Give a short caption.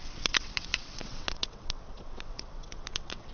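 Wood campfire crackling, with many sharp pops over a steady hiss.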